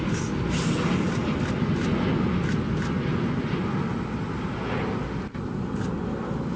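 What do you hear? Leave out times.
Loud, steady rumble of a Boeing 787-9's Rolls-Royce Trent 1000 turbofan engines at takeoff thrust as the jet lifts off and climbs out.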